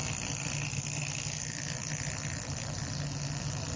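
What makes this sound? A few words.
speaker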